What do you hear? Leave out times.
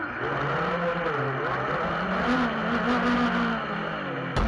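FPV quadcopter's brushless motors and propellers whining, the pitch rising and falling as the throttle changes.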